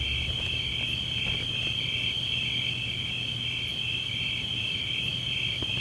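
Crickets chirring faintly and steadily, one continuous high trill.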